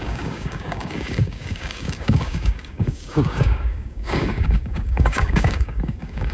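Scattered wooden knocks and clatter as split firewood is handled and a log is stood upright on a chopping block, with a short cluster of sharp knocks about five and a half seconds in. Footsteps in snow come in between.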